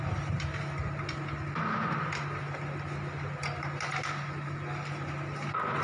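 Steel frame parts of a folding fitness bench clicking and clanking as they are handled and slotted together. Two louder scraping clanks come about one and a half and five and a half seconds in, over a steady low hum.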